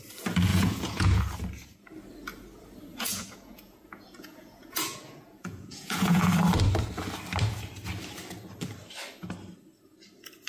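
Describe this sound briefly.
Tools and parts being handled: scattered clicks, knocks and clatter.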